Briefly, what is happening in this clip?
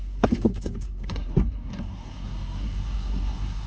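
A few knocks and clicks inside a vehicle's cabin.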